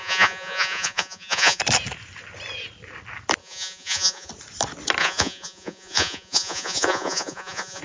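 Handling noise: scattered sharp taps and light rustling as small plastic toy cat figurines are set down and moved about on concrete and brick. Two sharper taps stand out, a little before halfway and about three-quarters in.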